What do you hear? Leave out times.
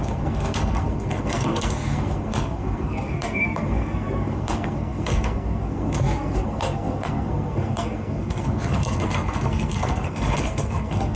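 Typing on a laptop keyboard: faint, irregular key clicks, with a few sharper ones standing out.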